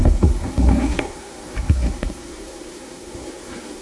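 Handling noise at a workbench: low rumbling bumps and a few light clicks that die away after about a second and a half, leaving quiet room tone with one or two more faint clicks.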